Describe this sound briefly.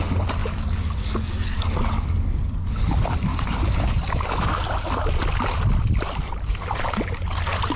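Shallow water sloshing and splashing, with irregular small splashes and knocks over a steady low rumble.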